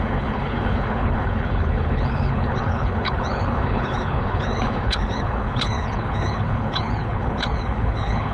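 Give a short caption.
Steady traffic rumble.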